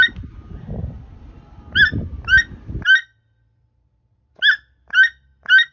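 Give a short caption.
Keel-billed toucan calling.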